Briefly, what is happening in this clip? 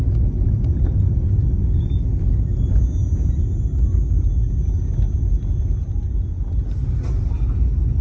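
Steady low rumble of a car driving on a rough road, heard from inside the cabin, with a few brief thumps from the road surface.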